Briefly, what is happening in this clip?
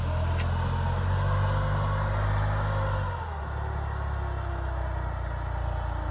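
New Holland 3630 tractor's diesel engine running under load as it pulls a disc harrow through the soil.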